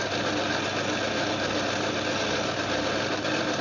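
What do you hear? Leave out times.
Machine tools running steadily.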